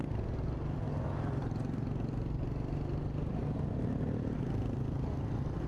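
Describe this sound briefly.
Motorcycle riding along a road at steady speed: an even engine drone mixed with wind rushing over the camera microphone.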